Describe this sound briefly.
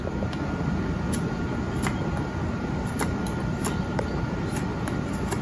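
Carving knife cutting into a pine spoon blank.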